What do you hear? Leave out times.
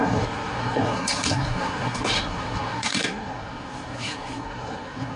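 Kitchen clatter: scattered light clicks and clinks of utensils and dishes over a steady background hiss.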